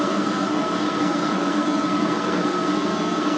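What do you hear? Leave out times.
Cooling fans of an RGB laser projector running, a steady whir with a thin, steady high whine.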